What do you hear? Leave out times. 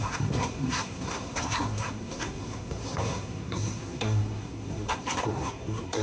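Wooden spatula stirring and scraping an onion and spice masala around a non-stick pot, with irregular scrapes and taps against the pan over a light sizzle of the masala frying in oil.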